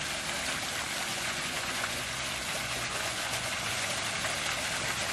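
Steady mechanical noise, an engine running continuously with a broad, even hiss over it.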